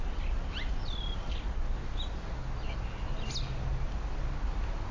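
Birds calling outdoors with short, high chirps and quick whistled notes scattered through, over a steady low rumble.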